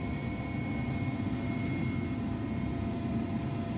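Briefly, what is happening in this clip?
Helicopter engine and rotor noise heard from inside the cabin during the descent to land: a loud, steady drone with a steady high whine running through it.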